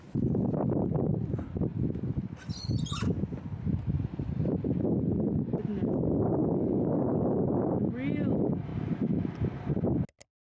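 Gusty wind buffeting a phone microphone outdoors, starting suddenly about half a second in, with a bird chirping briefly near the end.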